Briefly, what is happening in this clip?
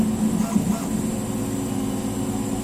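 A steady low electrical or mechanical hum with a faint hiss over it, unchanging throughout.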